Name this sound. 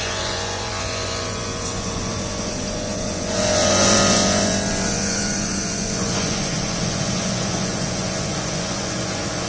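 espresso machine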